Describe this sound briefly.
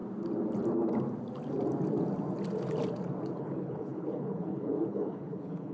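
Spawning carp thrashing and splashing in shallow floodwater.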